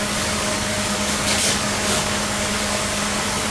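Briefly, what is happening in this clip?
Steady low electric hum of kitchen machinery over a hiss, with a few light clinks of a metal ladle against aluminium pots. The hum breaks off abruptly a few times.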